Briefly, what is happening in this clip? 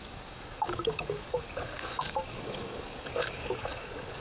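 Underwater sound picked up by a camera in a waterproof housing.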